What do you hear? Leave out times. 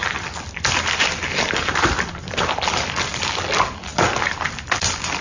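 Plastic Ziploc freezer bag crinkling and rustling as hands knead marinated chicken inside it and press the zipper seal.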